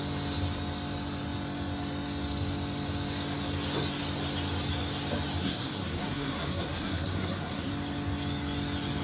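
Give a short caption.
Kärcher K4 pressure washer running under load.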